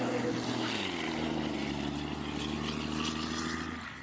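Ikarus city bus's diesel engine pulling hard, its note dropping in pitch about a second in, then holding steady and fading a little near the end as the bus drives away.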